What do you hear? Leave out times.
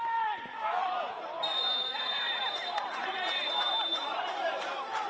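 Players shouting to each other on an open football pitch.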